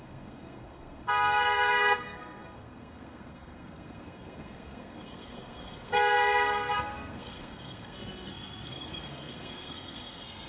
Loud city ambient 01
ambience, Budapest, car, cars, city, field-recording, horn, noise, street, traffic